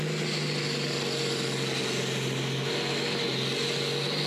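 Diesel engine of a pulling tractor at full load, hauling the sled down the track. It runs at steady high revs, its pitch dipping slightly about half a second in and then holding.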